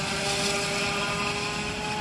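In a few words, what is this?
engine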